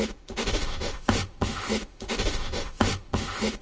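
Handwriting: a pen scratching across a writing surface in a run of short strokes, about two a second, several of them starting with a sharp tick.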